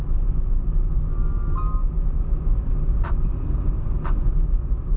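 Engine and road noise inside the cabin of a moving Ford Fiesta hatchback: a steady low rumble. Two sharp clicks come about a second apart past the middle.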